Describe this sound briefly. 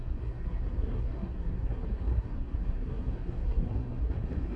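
Freight train of open-top hopper cars rolling past at close range: a loud, steady rumble of steel wheels on the rails.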